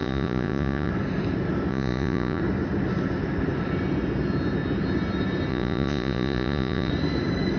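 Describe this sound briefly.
Steady low rumble of a Tokyo Metro 16000 series electric train moving through the depot yard.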